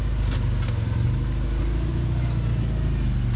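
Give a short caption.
Engine of a Fiat 500-bodied off-roader on a Suzuki Santana chassis running at low speed as it crawls over a dirt mound, its engine speed rising and falling a few times, with occasional short clicks and knocks.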